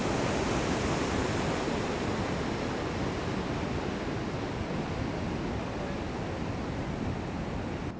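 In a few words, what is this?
ocean surf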